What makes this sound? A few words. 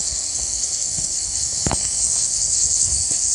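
insects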